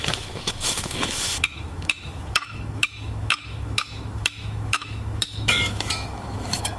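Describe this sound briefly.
A hammer pounding a dog-proof raccoon trap into the ground.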